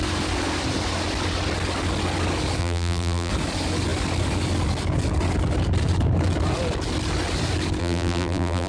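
Wind rushing over the microphone of a motorcycle riding at speed, with the bike's engine running steadily underneath.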